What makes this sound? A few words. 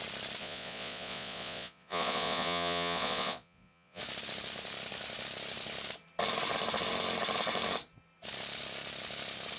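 air hammer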